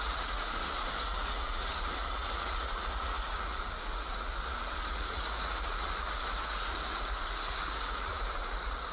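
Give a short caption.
Whitewater rapids rushing around a kayak, heard through an action camera's microphone, with a heavy low rumble from the water buffeting the mic.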